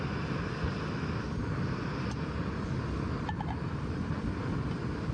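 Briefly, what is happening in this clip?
Steady rush of rain outdoors.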